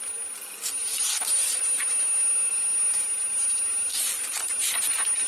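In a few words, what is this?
paper pages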